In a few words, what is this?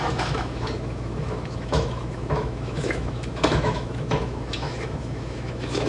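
cutlery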